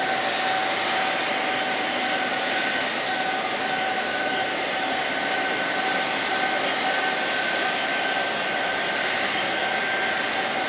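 Airbus A330 airliner's steady jet whine on the apron: two high whining tones held over a broad rush, with no change in pitch.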